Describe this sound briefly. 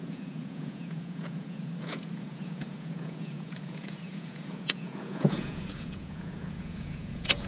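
Steady low hum of a boat motor.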